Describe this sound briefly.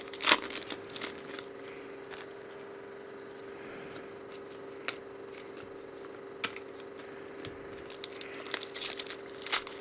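Trading cards and their pack wrappers being handled.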